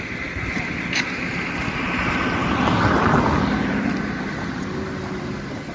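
A road vehicle passing by: its noise grows, peaks about three seconds in, then fades away.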